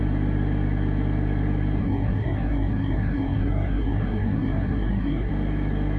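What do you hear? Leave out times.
Steady low hum and rumble of an aquarium filter running, with a constant drone that does not change.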